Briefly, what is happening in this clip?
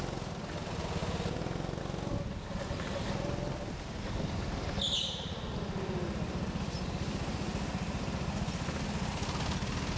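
Rental go-kart engine running steadily under load, heard from on board the kart.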